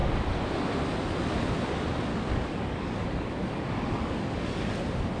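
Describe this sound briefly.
Heavy sea swell breaking and washing over a rocky reef, a continuous loud surf rush, with wind buffeting the microphone.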